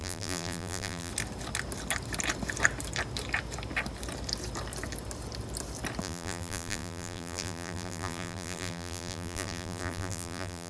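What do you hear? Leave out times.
Maltese mother dog licking and cleaning her newborn puppies: faint, irregular wet clicks and smacks of her mouth and tongue.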